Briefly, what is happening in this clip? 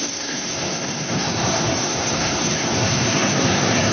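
Bubble-type strawberry washing machine running: a steady hissing, churning water noise from its air-bubbling tank and spray bar.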